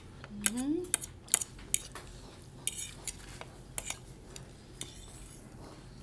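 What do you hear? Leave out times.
Metal forks clinking and scraping on ceramic plates while noodles are twirled and picked up: a string of sharp clicks and short scrapes.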